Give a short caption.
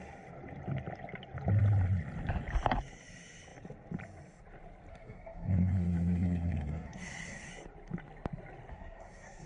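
Scuba diver breathing through a regulator underwater.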